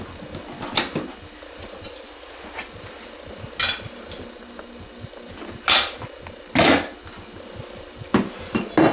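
About six sharp, separate clinks and knocks of a hand tool against the metal frame of a sliding glass shower door, the loudest two about five and a half and six and a half seconds in.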